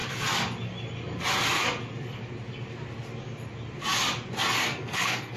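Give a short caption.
Metal putty knife scraping wall putty across a rough cement-plastered wall.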